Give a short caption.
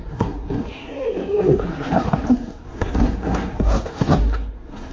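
Cardboard shipping box being opened by hand: flaps pulled back and plastic-wrapped packaging handled, a run of scrapes, knocks and crinkles.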